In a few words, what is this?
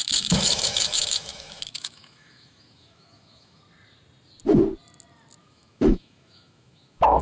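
candy box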